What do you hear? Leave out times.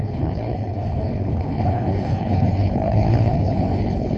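Dirt bike engines revving on the motocross track, their pitch rising and falling again and again as riders work the throttle through jumps and corners, over a steady low engine rumble.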